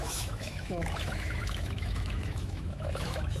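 Swimming-pool water sloshing and splashing as people move about in it, with small irregular splashes.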